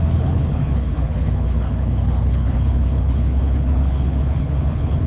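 Yutong ZK6126HG city bus heard from inside the passenger cabin while driving: a steady, loud low drone of engine and road noise.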